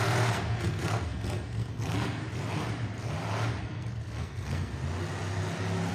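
Monster truck engine running loud and revving, its pitch rising and falling in repeated surges of throttle.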